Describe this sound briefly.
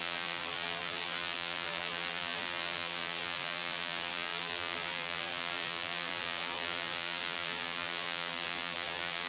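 Mountain brook rushing over rocks and small cascades: a loud, steady rush of water that does not change.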